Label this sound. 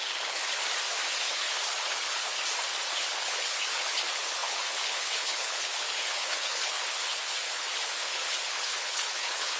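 rain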